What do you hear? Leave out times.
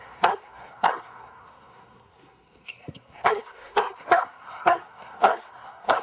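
A 14-month-old American bulldog barking in protection table work.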